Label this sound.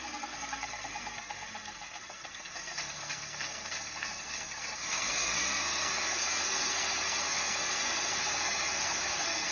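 combine harvester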